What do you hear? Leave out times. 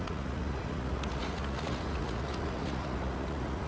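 Cars driving over a railroad grade crossing.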